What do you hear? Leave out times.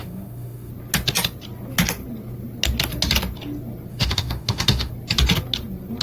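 Computer keyboard typing, heard as short irregular bursts of key clicks with brief pauses between them, as pinyin is typed into a Chinese input method.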